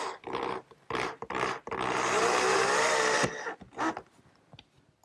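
Electric drill driving a wood screw into a pine frame: a few short trigger bursts, then a longer run of about a second and a half as the screw sinks in, then two brief bursts to seat it.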